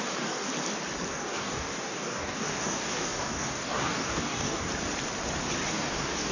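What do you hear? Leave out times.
Steady rush of water pouring over a concrete lake spillway into the pool below.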